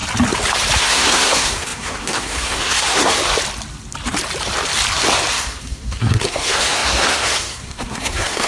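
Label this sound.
water splashing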